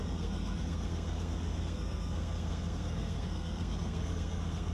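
Helicopter in flight: the loud, steady drone of its engine and rotor, with a deep hum underneath.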